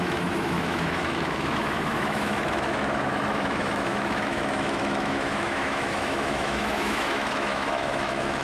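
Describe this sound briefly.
Eurocopter AS350 Écureuil helicopter hovering with a load on a long line: steady, loud beat of the main and tail rotors over the turbine engine, with a faint high whine, holding steady.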